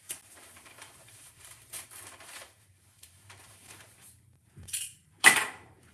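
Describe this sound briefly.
Paper rustling and small clicks as sublimation paper is worked free of a roll in its cardboard dispenser box.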